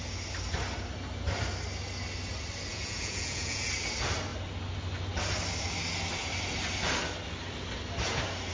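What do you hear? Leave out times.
Steam hissing from the C11 207 steam tank locomotive in about six short, irregular bursts over a steady low hum.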